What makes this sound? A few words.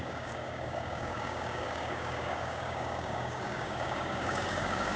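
tractor engine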